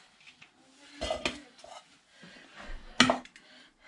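Kitchen dishes and metal utensils clinking and knocking: a few knocks about a second in and a louder clank just past the three-second mark.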